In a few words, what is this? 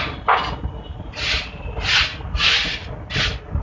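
mortar scraping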